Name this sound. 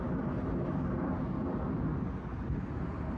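engine noise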